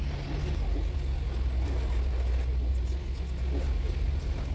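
Car engine and tyre noise heard inside the cabin while driving: a loud, steady low rumble.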